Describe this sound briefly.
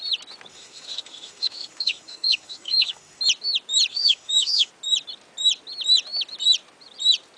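A brood of baby chicks peeping without pause.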